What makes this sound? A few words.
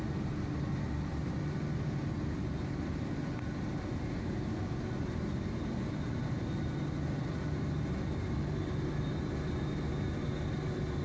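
printing press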